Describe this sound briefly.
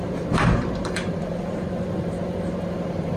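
A few sharp clicks and knocks from a compression tester's hose and fitting being handled on an engine's cylinder head.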